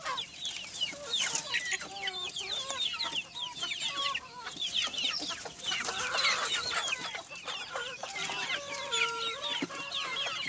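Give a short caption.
A flock of hens clucking over and over as they feed together, many short calls overlapping.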